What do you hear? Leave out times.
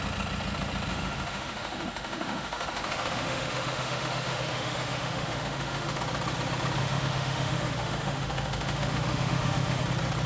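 Saab 9-3's turbocharged four-cylinder engine idling under the open bonnet, a steady low hum that swells slightly in level a few times.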